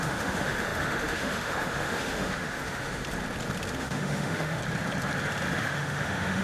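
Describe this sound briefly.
A dense, steady hiss of hail and rain falling.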